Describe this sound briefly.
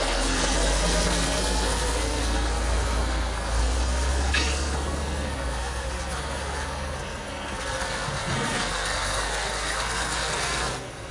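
Heavy truck engine running steadily.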